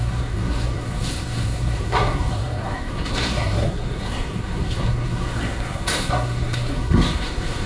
南寮市場, Hsinchu City - small traditional market
small traditional market, vendors peddling, housewives bargaining, and girls gossiping